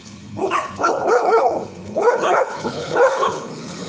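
Street dogs barking and yelping at one another in a standoff, in three loud bouts starting about half a second in.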